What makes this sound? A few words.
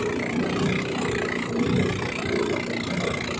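boat engine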